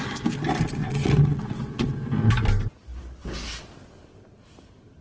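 Rustling and scraping close to the microphone as a man shifts his body and his work jacket rubs. It stops about three seconds in, with one more short scrape about half a second later.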